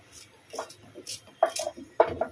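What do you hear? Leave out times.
Knife cutting raw green mango into small pieces.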